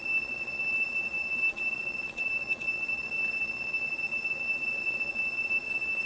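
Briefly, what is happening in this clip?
Fluke 179 multimeter's continuity beeper sounding a steady high-pitched tone through a rotary wafer-switch contact.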